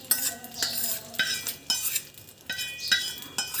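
Metal spoon stirring and scraping thick tomato pickle in a metal vessel, with repeated short scrapes and ringing clinks of spoon against the vessel, roughly two a second.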